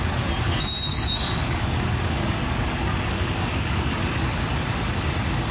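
Passenger coaches of an express train rolling slowly along the track, a steady low rumble of wheels on rail, with a brief high-pitched squeal about half a second in.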